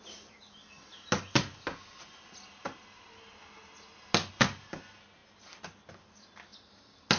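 A volleyball struck against a wall three times, about three seconds apart: each time a sharp slap of the hand on the ball and a knock of the ball off the wall a quarter second later. Lighter knocks follow each as the rebound is played off the knuckles and caught.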